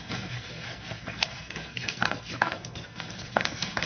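A silicone whisk stirring batter in a plastic mixing bowl, with irregular soft knocks and scrapes, mixed with a child's breathy, stifled giggling.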